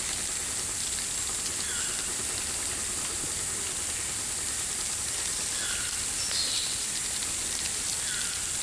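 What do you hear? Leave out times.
Tropical rainforest ambience: a steady high-pitched insect drone.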